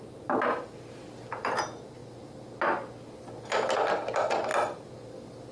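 Telescope eyepieces and a reflex finder being taken off the telescope and set down on a tabletop: a series of separate clicks and knocks, with a cluster about three and a half seconds in and the loudest knock just before the end.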